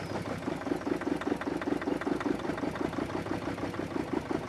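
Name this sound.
diesel engine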